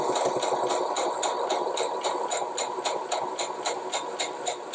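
Electric sewing machine stitching a seam, starting suddenly, its motor humming steadily under an even ticking of the needle at about five stitches a second.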